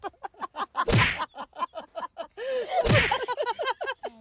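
Wire door of a plastic pet crate rattling and banging against the crate as a dog pushes at it: a fast run of clattering taps, with heavy bangs about a second in and again about three seconds in.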